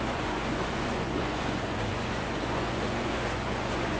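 Wind buffeting the microphone and water rushing past a small motor launch, over the steady low hum of its outboard engine.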